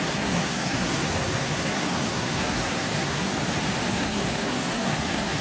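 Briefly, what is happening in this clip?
Waterfall on the Yantic River in flood, swollen by storm rain, pouring over a rock ledge in a loud, steady rush of water.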